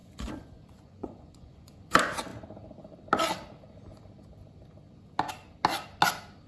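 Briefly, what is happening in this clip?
Chef's knife slicing small Asian eggplants into rounds on a wooden cutting board.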